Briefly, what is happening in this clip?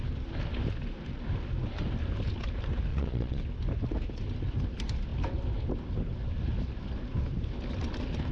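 Wind buffeting the microphone of a mountain biker's camera while riding, a steady low rumble, with scattered clicks and rattles from the bike over rough ground.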